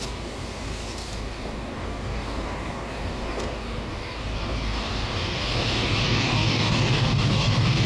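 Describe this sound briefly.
Alco diesel-electric locomotive coming out of a tunnel towards the listener.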